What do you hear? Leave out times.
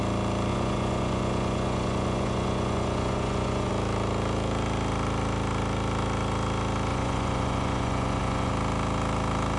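Kohler single-cylinder diesel engine running hard on a dyno on diesel fuel, held under load at about 2800 rpm.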